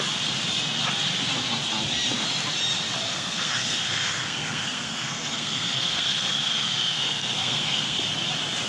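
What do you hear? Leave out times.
Steady, high-pitched drone of insects in the forest, with faint background rustle.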